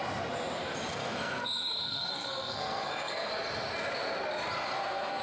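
Gymnasium ambience at a basketball game: a basketball bouncing on the hardwood court amid crowd and bench chatter, with short high sneaker squeaks now and then, all in the reverberant hall.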